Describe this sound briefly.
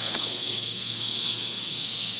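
Steady, unbroken high-pitched drone of cicadas calling.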